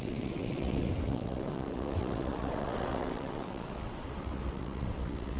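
Ocean surf breaking and washing up a sandy beach, a steady rushing noise, with wind buffeting the microphone.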